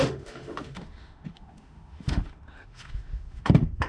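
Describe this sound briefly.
Removed go-kart parts being handled and set down on a sheet of OSB: the old engine, wiring harness and exhaust pipe clatter and knock against the wood, with rustling of wiring between several sharp knocks.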